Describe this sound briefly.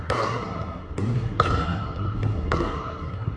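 Pickleball rally: hard paddles popping against the plastic ball, and the ball bouncing on the wooden gym floor.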